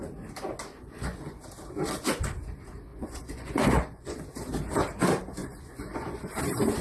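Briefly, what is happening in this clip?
Cardboard frying-pan box being handled and opened.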